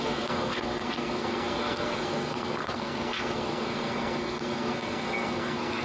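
Miniature pinscher puppies moving about in a plastic tub, giving a few short clicks, scratches and small squeaks, the sharpest about two and a half seconds in, over a steady low hum.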